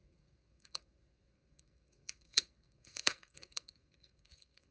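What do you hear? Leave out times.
Small plastic bags of diamond-painting drills crinkling and crackling as they are handled, in irregular bursts of sharp crackles with quiet gaps between.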